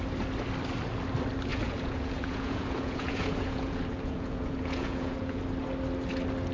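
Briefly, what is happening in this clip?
Steady drone of a distant motorboat engine across the water, held on an even pitch, with wind rumbling on the microphone and small waves lapping.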